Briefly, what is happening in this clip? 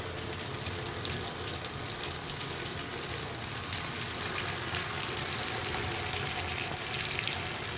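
Water from a GROHE Rainshower Classic hand shower spraying from its many jets onto a bathtub, a steady hiss.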